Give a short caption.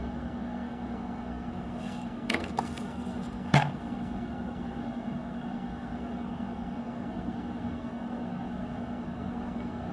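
Steady low hum of a running fan or appliance.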